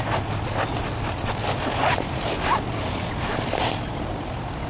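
A fingertip rubbing across wet tent fabric in a series of short strokes as letters are traced in the moisture, the loudest stroke nearly four seconds in.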